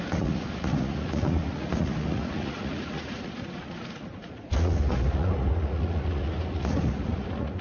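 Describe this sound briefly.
Aerial firework shells bursting in a steady series, each a sharp bang with a rolling rumble after it. A quick run of bangs dies down into a lull.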